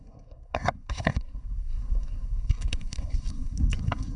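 Muffled sound heard from underwater: a low rumble of moving water with scattered sharp clicks and knocks, starting after a brief hush.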